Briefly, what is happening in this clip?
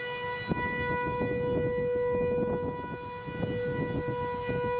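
Federal Signal 508 rotating outdoor warning siren sounding a steady single tone during its test.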